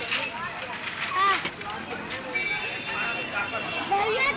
CK 39/73 Godowlia Road, Govindpura, Varanasi, Uttar Pradesh, Indien - varanasi, evening life
Varanasi, Uttar Pradesh, India, 17 February, 20:30